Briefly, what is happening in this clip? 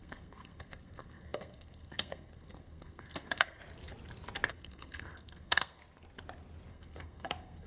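A pit bull–German shepherd mix dog chewing a frozen raw pig's foot: irregular sharp crunches and cracks of teeth on frozen bone and skin.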